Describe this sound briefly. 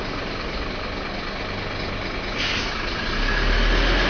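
Scania K230UB bus's DC9 five-cylinder diesel engine running, heard from inside the bus.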